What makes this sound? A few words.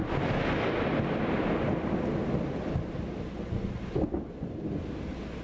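thunder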